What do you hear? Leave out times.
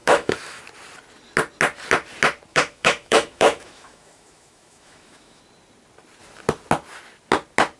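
Shoemaker's hammer driving small nails into a stack of leather heel lifts to fix them.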